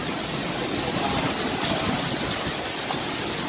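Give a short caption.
Storm wind blowing across the microphone over rushing water.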